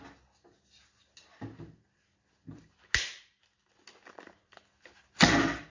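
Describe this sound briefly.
Handling knocks and clicks from the xSPINE vest's telescopic carbon-fibre front bone as it is worked loose and slid outward by hand. It comes as a series of short knocks.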